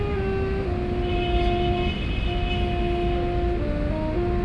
National Chiang Kai-shek Memorial Hall - Square the night
An old man is practicing saxophone playing, Sony PCM D50 + Soundman OKM II
Zhongzheng District, Taipei City, Taiwan, 27 September 2013